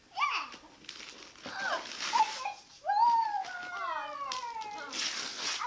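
High-pitched, drawn-out exclamations from young children, their pitch gliding down, loudest about halfway through. Wrapping paper is rustled and torn in short noisy bursts, once about a third of the way in and again near the end.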